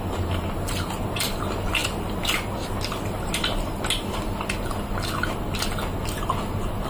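Close-up eating sounds of two people chewing fried fish and watered rice eaten by hand, with irregular sharp wet clicks and smacks about once or twice a second.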